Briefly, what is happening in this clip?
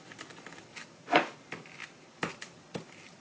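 Small screws being undone from a laptop's bottom panel with a precision screwdriver and set down, giving scattered light metallic clicks and ticks.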